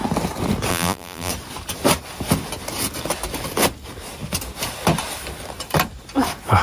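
A scattered series of faint, short clicks and knocks at an irregular pace, with light rustling between them, as small objects are handled.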